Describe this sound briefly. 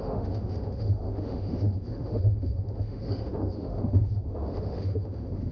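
Sea kayak being paddled on open water, with water splashing off the paddle blades and washing along the hull under heavy wind buffeting on the microphone.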